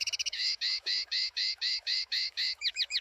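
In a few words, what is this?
songbird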